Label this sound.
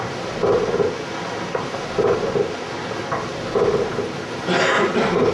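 bellows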